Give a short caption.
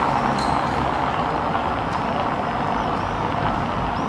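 Steady distant traffic noise of a city street, with a few faint short high chirps and a couple of light clicks.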